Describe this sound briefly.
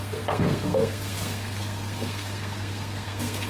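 Chana masala simmering in a lidded frying pan over a low gas flame: a steady watery bubbling hiss under the lid, over a constant low hum.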